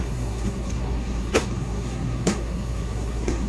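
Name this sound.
hand tools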